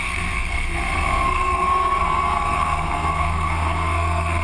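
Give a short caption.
Motorcycle underway at cruising speed, its engine running under a steady rush of wind and road noise. The engine pitch rises and eases off slowly a few times as the bike accelerates out of curves and backs off into them.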